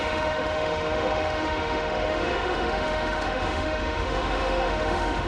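A locomotive air horn sounds one long steady chord that fades out near the end, over the low rumble of a double-stack container train rolling past.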